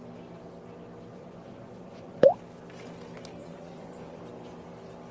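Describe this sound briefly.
Microwave oven running with a steady hum.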